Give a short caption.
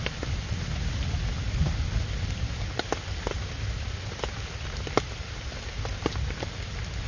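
Steady rain falling on leaves and wet ground, with scattered sharp ticks of drops landing close by and a low rumble underneath.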